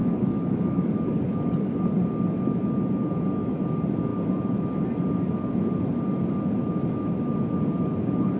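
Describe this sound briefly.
Cabin noise inside a CRJ1000 regional jet on approach with its flaps extended: a steady roar of airflow and its rear-mounted General Electric CF34 turbofans, with a steady high whine over it.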